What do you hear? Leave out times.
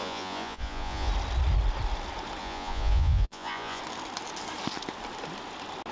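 Steady rushing outdoor noise.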